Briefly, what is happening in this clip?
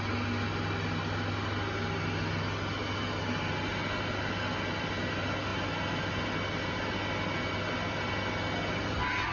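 Haas VF-2 CNC vertical machining center running with a steady hum and whine as its table traverses.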